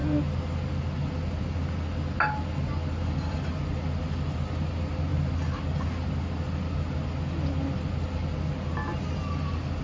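A ladle knocking against a cooking pot, once sharply about two and a half seconds in and with a lighter click near the start, over a steady low hum.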